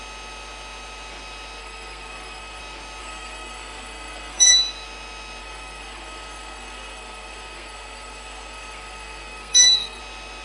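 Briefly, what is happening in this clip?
Fan controller board's buzzer giving short high beeps as it takes infrared remote button presses for a speed change.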